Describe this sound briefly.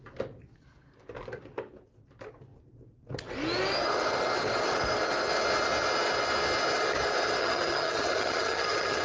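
Electric balloon pump running with a steady motor whine as it inflates a latex balloon.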